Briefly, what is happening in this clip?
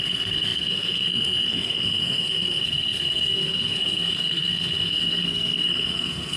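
Steady running drone of a twin-screw food extruder production line: a low motor hum under a high steady whine.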